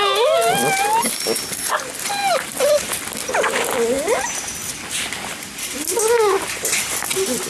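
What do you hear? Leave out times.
Six-week-old Australian Labradoodle puppies whining in short, high, sliding cries.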